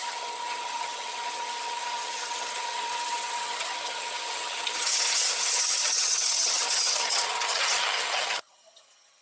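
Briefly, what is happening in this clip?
Chairlift station machinery running, a steady whine over a hiss.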